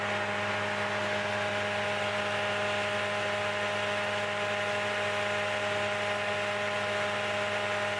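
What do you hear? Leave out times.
Spindle moulder running free at a steady 6000 rpm, its 220 mm steel profiling head spinning without cutting: an even hum with several steady tones and no change in speed.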